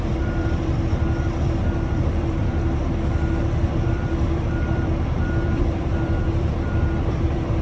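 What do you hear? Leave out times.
Heavy excavator diesel engine running steadily with a deep rumble, overlaid by a travel alarm beeping at an even pace.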